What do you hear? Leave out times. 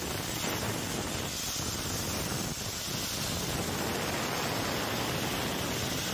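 2 kW fiber laser cutting machine cutting 5 mm stainless steel plate: a loud, steady hiss of the assist-gas jet at the cutting head.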